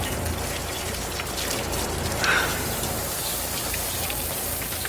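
Garden hose spraying water onto a steaming barbecue grill, a steady patter of falling water.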